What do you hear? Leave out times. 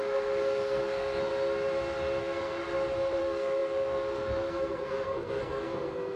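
Narrow-gauge steam train pulling out, rolling with a steady clicking rhythm.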